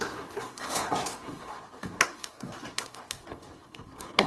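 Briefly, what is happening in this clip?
Knocks, rattles and scrapes of a sheet-metal body panel being handled, gripped and lifted, with several sharp clunks.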